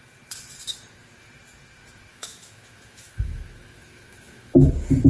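A metal pick ticking faintly against the metal water pump housing as it works an O-ring out of its groove. Near the end comes a brief louder sound of three quick pulses.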